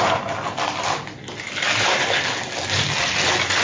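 Clear plastic bag crinkling and rustling as it is handled, a continuous crackle of small clicks.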